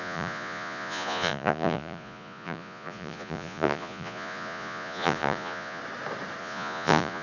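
A black hard-shell suitcase being handled on a wooden floor, giving a series of short clicks and knocks from its shell and fittings, the sharpest near the end, over a steady background hiss.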